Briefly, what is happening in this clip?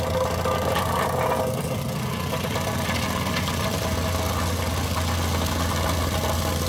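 Vibratory plate compactor running steadily, its small gas engine driving the plate as it vibrates over freshly laid asphalt to compact it.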